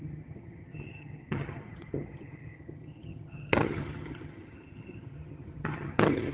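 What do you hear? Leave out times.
Neighbourhood fireworks going off intermittently.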